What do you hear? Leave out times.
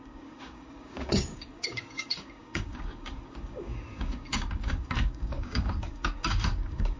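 Irregular metal clicks and clanks as a hand tool is fitted and worked on the pinion nut of a Kawasaki Brute Force 650 front differential clamped in a bench vise, the nut's thread-locker just softened with a torch.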